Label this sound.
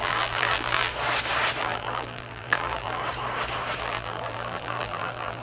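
steam iron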